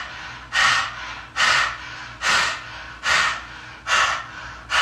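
A woman's forceful breaths pushed out through the open mouth in a kundalini yoga breathing exercise: seven evenly paced, rasping breaths, a little more than one a second.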